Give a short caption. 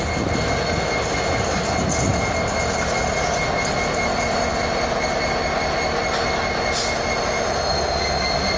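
Union Pacific diesel freight locomotives rolling slowly past close by: engine rumble and wheels clicking over the rail joints.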